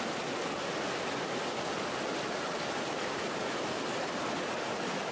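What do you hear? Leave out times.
Shallow stream water rushing steadily over rock.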